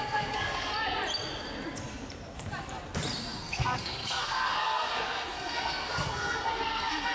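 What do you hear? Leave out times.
Volleyball match sounds in a gymnasium: the ball struck and bouncing on the hardwood floor, with players calling out and spectators cheering, echoing in the hall.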